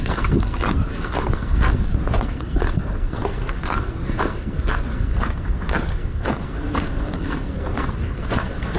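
Footsteps on a gravel path, about two steps a second, over a steady low rumble.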